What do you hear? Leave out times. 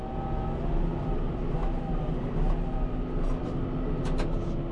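Kubota M5-091 tractor's four-cylinder diesel engine running steadily under load.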